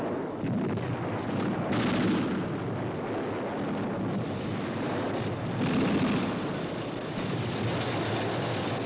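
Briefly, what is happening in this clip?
Staged battle gunfire: machine-gun and rifle fire going on almost without a break, with louder bursts several times.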